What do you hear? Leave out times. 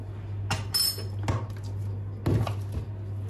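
A few light taps and clinks of a metal spoon and kitchenware over a steady low hum.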